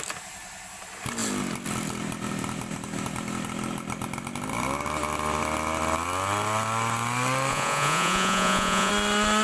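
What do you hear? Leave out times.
Kioritz (Echo) 26cc two-stroke brush cutter engine starting after a few clicks, idling.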